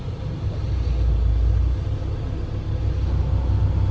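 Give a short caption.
Low steady rumble of a parked car's idling engine and air conditioning, heard from inside the cabin.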